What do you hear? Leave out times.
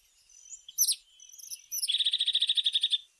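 Crested tit calling.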